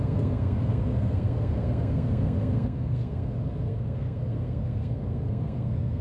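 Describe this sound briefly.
Milking parlour machinery running with a steady low hum while cows are being milked.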